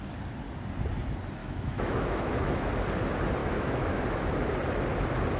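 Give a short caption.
Water pouring over a small concrete dam spillway.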